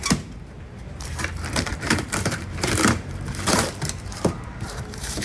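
A taped cardboard box being cut and pulled open by hand: irregular clicks, scrapes and rustles of cardboard, packing tape and paper.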